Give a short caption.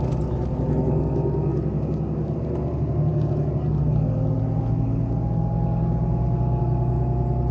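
MAZ-103 city bus running under way, heard from on board: a steady engine-and-drivetrain hum made of several stacked tones over a low rumble.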